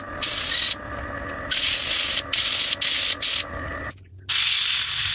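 Gravity-feed airbrush spraying paint in short bursts of hiss, triggered on and off every second or so, with a brief pause about four seconds in.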